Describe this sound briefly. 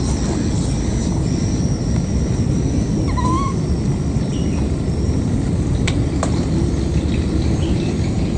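Outdoor ambience by water.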